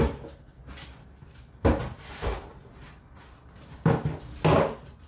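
Whirlpool WFO3P33DLXUK dishwasher in its 65 °C main wash: water spray striking the inside of the tub in short surges. The surges come in three pairs, each pair a bit over two seconds after the last.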